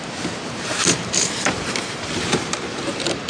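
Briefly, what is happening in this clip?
Scattered sharp clicks and knocks of metal bungee-strap hooks being worked loose on an ice-crusted kayak hatch cover.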